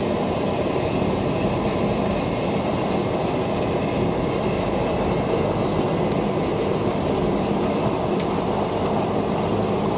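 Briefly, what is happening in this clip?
Cessna 208B Grand Caravan's Pratt & Whitney PT6A turboprop heard from inside the cabin during a taxi, a steady loud rumble with a low drone.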